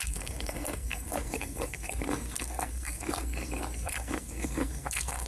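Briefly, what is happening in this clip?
Close-up chewing and crunching: a person eating spicy chicken-feet salad (tam lep mue nang) in fermented-fish sauce with fresh raw vegetables, making a run of irregular crunchy bites and mouth clicks.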